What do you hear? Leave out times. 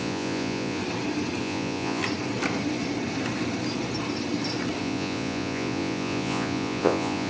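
Ragdoll kittens playing on cardboard scratcher pads on a tile floor: scattered soft taps and scratches over a steady low background hum.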